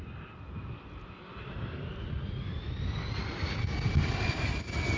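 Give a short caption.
DC-10 air tanker's three turbofan jet engines passing low.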